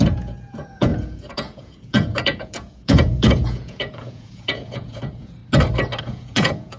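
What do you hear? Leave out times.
Steel pry tool levering against a rusty disc-brake caliper and rotor on a Suzuki F6A multicab: a dozen or so irregular metal knocks and scrapes as the stuck caliper is worked loose. The pads are worn very thin, so the piston stands far out and the caliper binds.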